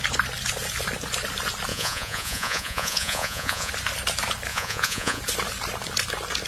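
Several Labrador puppies lapping water from a stainless steel bowl: faint, quick, irregular laps and small splashes over a low hum.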